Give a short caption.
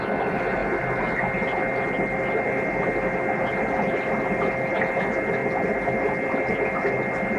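Aquarium air-driven sponge filters running, a steady hum with a few constant tones over a bed of bubbling noise.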